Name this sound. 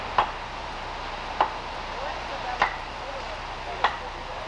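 wood chopping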